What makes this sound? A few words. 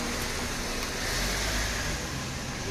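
rumble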